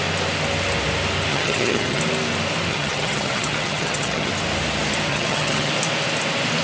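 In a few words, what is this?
rain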